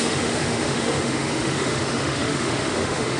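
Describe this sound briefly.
Diesel-electric locomotive's engine running as it rolls past at close range at low speed.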